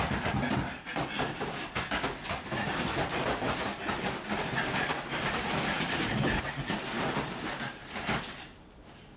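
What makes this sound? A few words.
dog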